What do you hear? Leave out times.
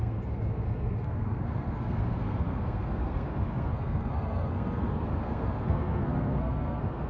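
Steady city street traffic noise, a continuous rumble of vehicles with a low engine hum underneath.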